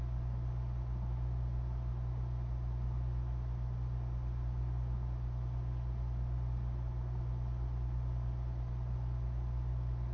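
Steady low hum with an even hiss over it, unchanging, with no voice or other events.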